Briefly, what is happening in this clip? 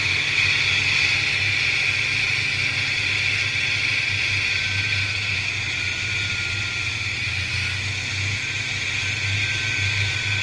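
Snowmobile engine running steadily at cruising speed.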